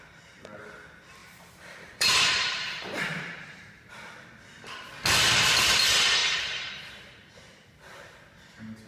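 Loaded barbell with bumper plates dropped onto the rubber-matted floor: two sudden impacts about three seconds apart. The second, about halfway in, is the louder and rings on for over a second.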